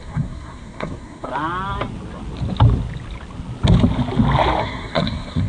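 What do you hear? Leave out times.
Irregular knocks and clunks on a small fishing boat at sea, over a low, uneven rumble of water and wind.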